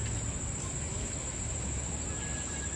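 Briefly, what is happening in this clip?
Outdoor park ambience: a steady low rumble.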